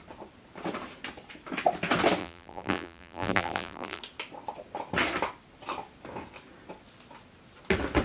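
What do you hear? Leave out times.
A dog chewing a mini rawhide-and-chicken chew knot, in irregular bursts of crunching.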